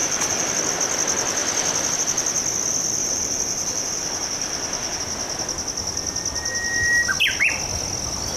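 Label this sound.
insect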